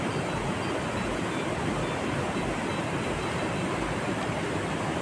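Fast mountain river rushing over a rocky bed, a steady noise of water.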